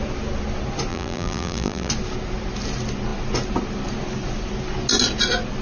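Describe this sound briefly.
Metal serving spoon scraping and clinking against a steel pressure cooker and a steel plate as rice is served out.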